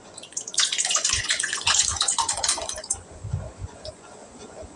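Thick sweet corn soup poured from a pan into a glass bowl, splashing and dribbling for about two seconds, starting about a second in.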